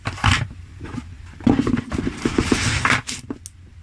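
Hands handling a phone's retail box and its packaging: a few light knocks and taps, with a rustle of packaging between about two and three seconds in.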